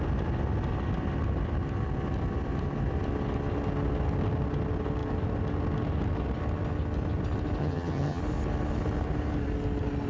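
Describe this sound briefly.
Bajaj Avenger 150's single-cylinder engine pulling hard at highway speed.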